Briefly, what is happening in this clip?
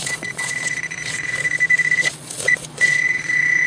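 Handheld metal-detecting pinpointer probe beeping as it is pushed through a pile of dug soil.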